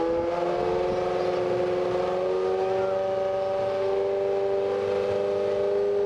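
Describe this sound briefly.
Ferrari 360 Modena's V8 being revved while standing still.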